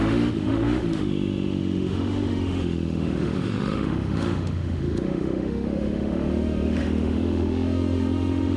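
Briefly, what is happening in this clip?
Dirt bike engine running under way, the revs rising and falling with the throttle, with clatter from the bike over rough trail ground.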